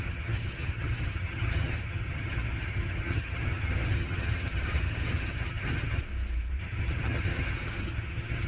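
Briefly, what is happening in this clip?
Steady road and engine noise of a moving car, with a heavy, gusting wind rumble on the camera microphone.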